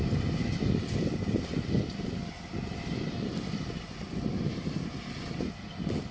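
Massey Ferguson tractor running while driving a Maschio Gaspardo Rapido Plus DMR4000 power harrow through the soil. A steady low rumble that grows somewhat quieter in the second half.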